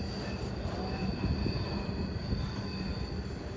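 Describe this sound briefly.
Freight train of covered hopper wagons rolling through a curve: a steady rumble of wheels on rail, with high-pitched wheel flange squeal that comes and goes.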